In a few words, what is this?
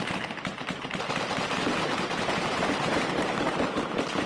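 gunfire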